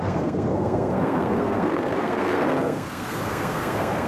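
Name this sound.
wind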